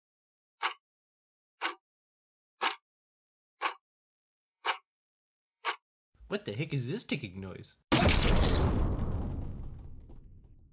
I Recored My New Analog Clock That Was Gifted From My Mom.
Recored On A Shure MV88+
analog-clock, bomb, clock, tic, tick, ticking, ticks, tick-tock, time, tock